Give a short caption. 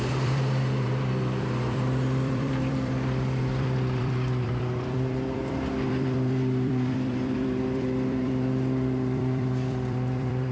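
Heavy farm-machinery engine running steadily under load.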